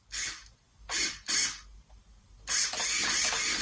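MG996R servo whirring as it swings the RC car's steering flap back and forth: four short whirs in two pairs, then a longer, stuttering whir of about a second and a half near the end.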